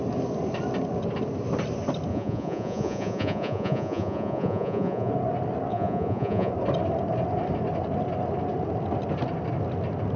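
Train rolling along narrow-gauge track: a steady rumble of wheels on rail with irregular clicks and knocks as the wheels pass over rail joints and a switch.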